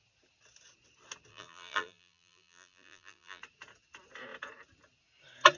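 Scattered light clicks and knocks of a floor jack under a backhoe transmission being shifted and rolled back, with a sharper knock near the end. A faint steady high tone runs underneath.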